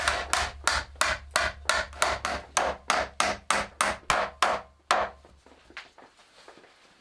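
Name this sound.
hammer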